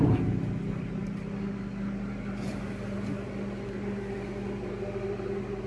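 Steady machine hum: a low, even drone of a few held tones that does not change.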